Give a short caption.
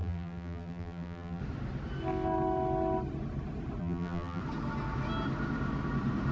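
WDM-3A diesel-electric locomotive (ALCO-type V16 engine) approaching with a passenger train, its engine drone growing steadily louder as it nears.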